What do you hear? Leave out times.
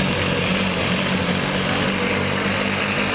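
Modified pulling truck's engine held at full throttle at high, nearly constant revs while the truck drags a weighted sled down a dirt track.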